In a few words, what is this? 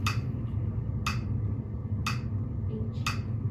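metronome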